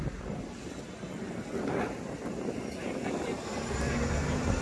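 Hybrid-electric city bus driving slowly past and pulling away amid street traffic, its engine noise low and steady and a little louder near the end.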